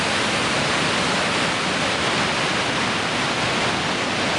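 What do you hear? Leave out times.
The Lehner Waterfall, a steep Alpine mountain waterfall, heard close up as a loud, steady, unbroken rush of falling water.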